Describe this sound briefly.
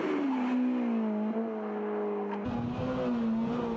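Spoon-tuned Honda Civic Type R (FD2) race car's K20A four-cylinder engine running hard at high revs on a flying lap.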